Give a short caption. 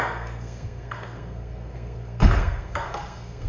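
Table tennis rally: the ball clicking off rubber paddles and bouncing on a STAG table.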